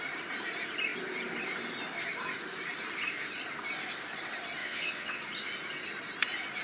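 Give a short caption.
Chorus of insects: a continuous high, shrill buzz that weakens and strengthens a few times, over a pulsing chirping trill, with scattered short bird chirps.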